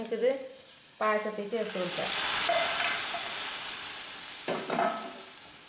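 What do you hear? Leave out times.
Cashews and raisins frying in hot fat in a small pan.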